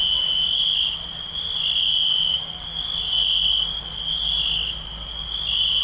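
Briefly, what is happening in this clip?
Night chorus of crickets chirping: a continuous high-pitched trill that pulses in regular beats.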